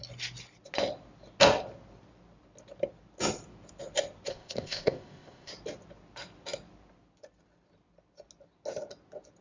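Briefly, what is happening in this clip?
Small metal clicks, taps and scrapes as the steel plates, gear and mainspring of a 1951 Sutcliffe tin toy clockwork motor are fitted together.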